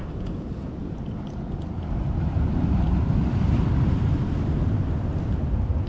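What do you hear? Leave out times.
Wind rumbling on the microphone.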